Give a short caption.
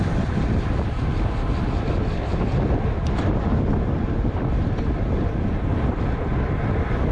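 Steady wind rush over the microphone of a bicycle riding at race speed.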